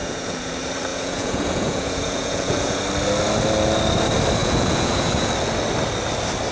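Triumph Tiger 800 XCx motorcycle's three-cylinder engine running while riding, with wind noise. The engine pitch rises about two to three seconds in as the bike speeds up, and this is the loudest part.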